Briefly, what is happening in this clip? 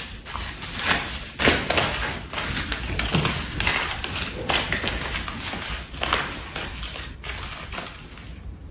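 Jack Russell Terrier puppy chewing and tugging at a crumpled piece of paper.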